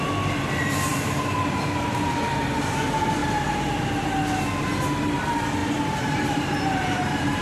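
Chennai Metro train running, heard from inside the passenger car: a steady rumble and hiss with a faint whine that slowly falls in pitch, twice.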